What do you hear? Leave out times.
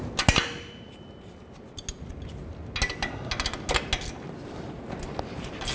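Socket ratchet clicking in quick runs of sharp ticks, with the clink of a wrench on metal, as the exhaust flange bolts of a rear catalytic converter get a final tightening.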